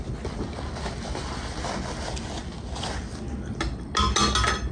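Metal cutlery clinking against a plate and pan: a quick run of sharp clinks a little over four seconds in, after a few seconds of faint handling noise.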